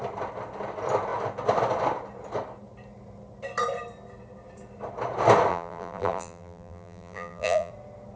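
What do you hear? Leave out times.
Handling noises close to the microphone.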